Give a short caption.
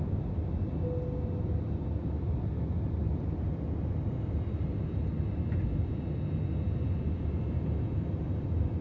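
Jet airliner cabin noise heard over the wing during takeoff.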